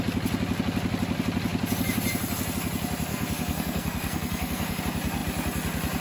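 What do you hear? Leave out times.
Homemade band sawmill running steadily under load as its band blade cuts lengthwise through a mahogany beam, a continuous engine-like drone with a fast even pulse.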